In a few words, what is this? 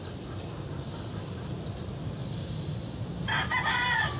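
rooster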